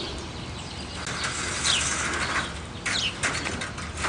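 Small birds chirping: a few short, high chirps that slide downward, heard several times. Underneath, faint rustling and a few light clicks come from thin tie wire being woven through chicken wire by hand.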